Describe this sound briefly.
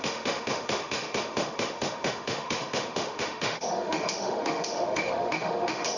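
A power hammer pounds a 5/8-inch steel round bar in rapid, evenly spaced blows.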